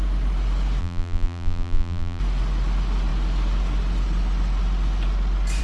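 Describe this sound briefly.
Zetor tractor's diesel engine heard from inside the cab, running low and steady.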